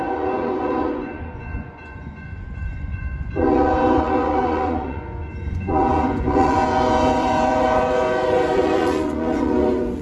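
CSX freight locomotive's air horn sounding for a road grade crossing as the train approaches: the end of one blast, a short blast about three and a half seconds in, then a long blast held for about four seconds until the locomotive reaches the crossing. The diesel locomotives rumble underneath the horn.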